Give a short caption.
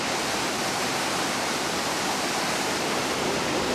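Waterfall cascading over rock ledges.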